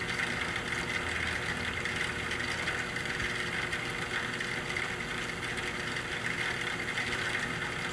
Motor on Boiler.
This is the sound of a small motor (water pump) on a boiler. Recorded in stereo with a Sony PCM-D100.